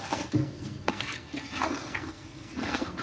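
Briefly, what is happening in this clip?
A metal ladle stirring meat through a frying onion-tomato masala in a large aluminium pot, with irregular scrapes and knocks of the ladle against the pot over a frying sizzle.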